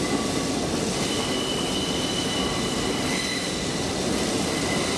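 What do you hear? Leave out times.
Train moving through the station: a continuous rumble of wheels on rail, with short high-pitched wheel squeals that come and go.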